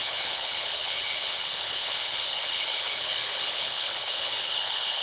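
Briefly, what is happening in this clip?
Sawmill band saw running and cutting wood as planks are fed through it by hand: a loud, steady, high-pitched whine and hiss of blade on timber.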